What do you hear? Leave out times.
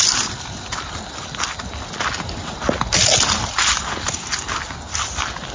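Dry corn stalks and leaves rustling and crackling in irregular short bursts, with scattered footsteps. A faint steady high tone runs underneath.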